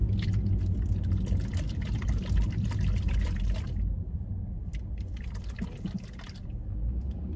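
Liquid sloshing in a plastic juice bottle filled with oil as it is shaken for about four seconds, then a few light clicks as the cap is handled. A car's low rumble runs underneath.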